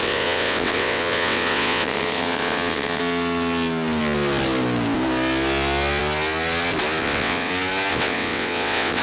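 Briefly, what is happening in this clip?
Ducati Panigale V4's 90-degree V4 engine breathing through an Austin Racing exhaust, run on a dyno: the revs repeatedly climb, hold briefly and drop.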